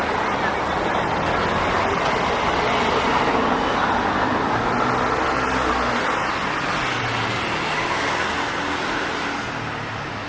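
Road traffic on a cobbled city street, with cars passing close by. The noise eases off over the last few seconds.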